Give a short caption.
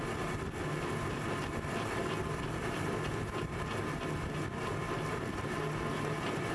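Metal lathe running steadily while turning a steel part for a hydraulic cylinder: a constant machine hum with several steady higher tones.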